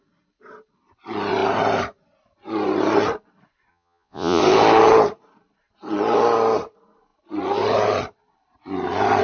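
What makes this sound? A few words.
bear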